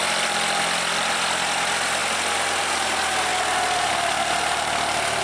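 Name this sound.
tractor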